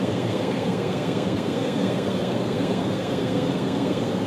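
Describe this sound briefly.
Jet engines of a large aircraft heard from its cockpit, spooling up to takeoff power for the takeoff roll.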